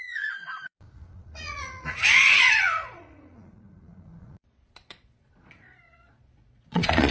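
A cat yowls loudly, one long cry that slides down in pitch and trails off into a low growl over about three seconds. Near the end comes a short, loud noisy burst.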